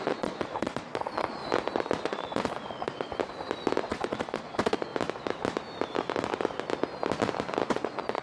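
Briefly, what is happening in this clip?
Fireworks display: a fast, dense barrage of bangs and crackles from a rapid salvo, threaded with high thin tones that fall in pitch.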